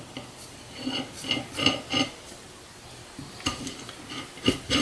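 Steel jam nut being threaded by hand onto the end of a ball screw: faint, scattered metallic clicks and light scraping, with a few louder clicks near the end as the screw shaft is turned.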